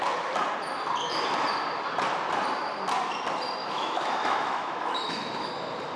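A one-wall handball and paddleball rally: sharp smacks of the small rubber ball off hands, a paddle and the wall, about one a second, the loudest near the end. Sneakers squeak briefly on the court floor between the hits.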